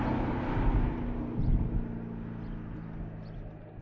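2015 Ford Mustang driving away at speed after a pass, its steady engine note fading as it pulls off into the distance.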